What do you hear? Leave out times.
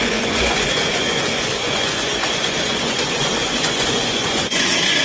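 Large-scale model trains running on the layout: a steady mechanical rolling and running noise from the trains on the track.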